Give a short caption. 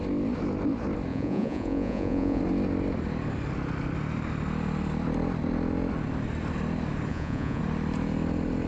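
Honda CRF250R dirt bike's four-stroke single-cylinder engine running under load, its pitch rising and falling with the throttle.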